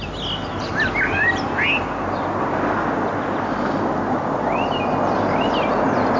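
A car approaching, its engine and tyre noise growing steadily louder, while birds chirp a few short calls over it.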